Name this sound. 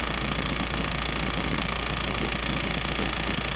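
diesel engine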